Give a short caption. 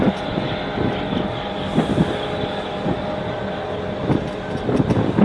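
A boat's engine drones steadily, with water rushing and irregular surges of wind on the microphone.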